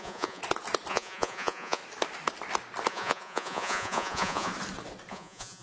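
Audience applause: a group clapping, with one clapper close to the microphone at about four claps a second, thinning out near the end.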